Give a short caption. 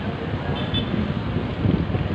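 Steady engine and traffic rumble from motor vehicles and motorcycles.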